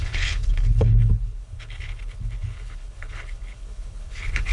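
Handling noise from fishing line and a snap-connector rig being lifted and moved by hand: a low rumble with light scratchy rustles, and one small click about a second in.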